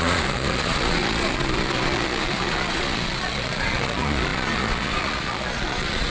Selling chicken sounds, Standing in front of convenience stores, The traffic sounds, Binaural recordings, Zoom H6+ Soundman OKM II
New Taipei City, Taiwan, 17 November 2013